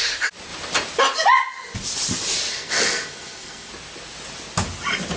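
Two short calls from a household pet about a second in, each bending up and then down in pitch, followed by soft rustling and a dull knock about four and a half seconds in.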